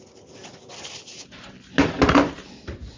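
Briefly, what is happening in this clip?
Metal relay-valve parts being wiped with a rag, rubbing and rustling, with a few knocks and a brief hiss from an aerosol spray can.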